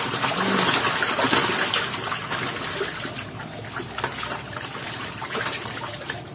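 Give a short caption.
Water splashing and sloshing as a hooked catfish thrashes at the surface while it is landed.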